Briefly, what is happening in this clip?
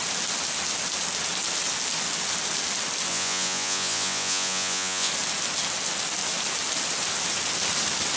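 Gentle, steady rain falling: an even hiss with a few faint drop ticks.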